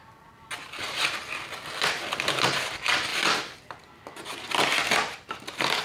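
Plastic bag rustling and crinkling around a foam model-jet fuselage, with the polystyrene packaging rubbing, as hands work it loose from its tray. The handling comes in irregular spells with short pauses between.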